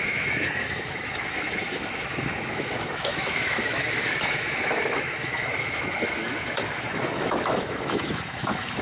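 Steady wind and sea-water noise around a small fishing boat, with a faint steady high whine. In the last few seconds, several sharp splashes and knocks as a hooked swordfish thrashes at the surface beside the hull.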